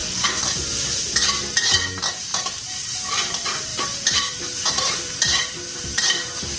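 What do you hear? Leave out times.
Chicken, garlic, chilli and shiitake mushrooms sizzling in hot oil in a non-stick wok, with a spatula stirring and scraping across the pan in repeated strokes.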